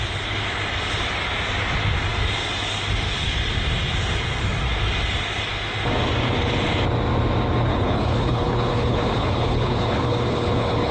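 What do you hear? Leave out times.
Rebuilt Bulleid West Country Pacific steam locomotive standing with steam hissing steadily.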